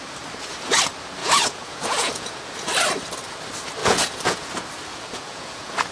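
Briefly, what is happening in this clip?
Stiff canvas of a bedroll cover being handled and pulled open.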